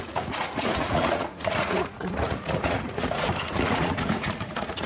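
Continuous rustling with rapid, busy clattering as small toys are handled and sorted.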